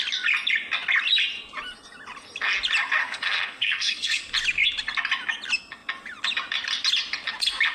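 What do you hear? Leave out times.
Budgerigar warbling and chattering.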